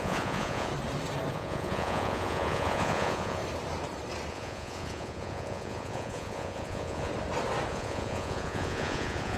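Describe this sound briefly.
A Jet Star-model steel roller coaster car running on its steel track, its wheels rumbling and clattering as it swells and fades past.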